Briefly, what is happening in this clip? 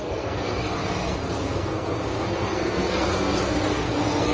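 A field of 410 sprint cars racing on a dirt oval, their 410-cubic-inch methanol V8 engines running together in one continuous loud sound that swells and eases in waves as the pack goes by.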